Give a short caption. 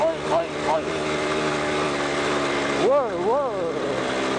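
Small two-stroke moped engine running steadily under way.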